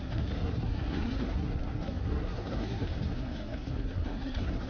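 Wind buffeting the rider's microphone, with the rolling rattle of a mountain bike running down a dirt trail.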